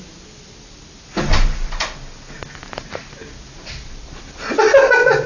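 A toilet stall door, its lever handle tied shut from outside with a cloth, is pulled and rattled from inside. There is a heavy thud about one and a half seconds in, a few small clicks from the handle and latch, and another loud rattle near the end.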